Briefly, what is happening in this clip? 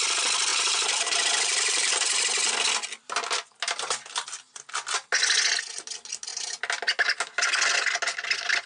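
Hand saw cutting through a small wooden block in a mitre box: a steady run of fast back-and-forth strokes.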